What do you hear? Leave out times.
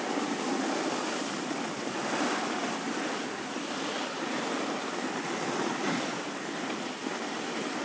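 Snowboard sliding and scraping over groomed snow, a steady hiss.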